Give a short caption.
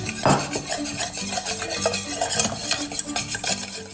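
Wire whisk stirring and scraping against a stainless steel saucepan as carrot juice is whisked into agar powder.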